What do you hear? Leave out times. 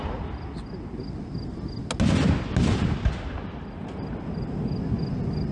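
Aerial fireworks shells bursting: a steady series of sharp bangs, often in close pairs, each trailing off in a rolling echo.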